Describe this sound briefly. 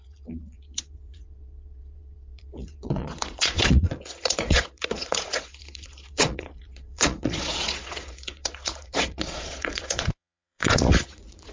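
Hands squeezing, stretching and kneading a large batch of sticky slime mixed with floam beads: wet crackling and squishing with many sharp pops and clicks.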